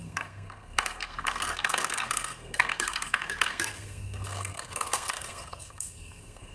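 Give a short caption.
Purple balls rolling and clattering down a wooden marble run, knocking against its wooden dowel pegs and rails.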